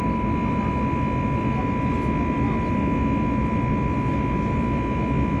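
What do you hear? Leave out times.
Airbus A320neo passenger cabin in flight, heard from a window seat beside the engine: the jet engines' steady roar with a steady high whine over it.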